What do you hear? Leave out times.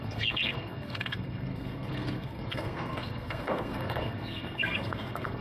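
Budgerigars chirping and chattering in short bursts, with scattered clicks.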